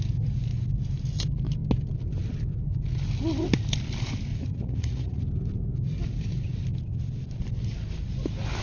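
A hand crumbling and tearing apart a clump of moist soil and roots around arrowroot tubers: soft crumbling and tearing with a few sharp little snaps and clicks, over a steady low rumble.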